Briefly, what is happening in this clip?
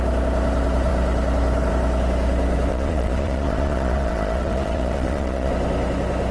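A John Deere tractor's diesel engine running steadily while the tractor moves a load on its front loader.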